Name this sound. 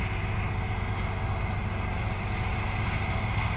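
forage harvester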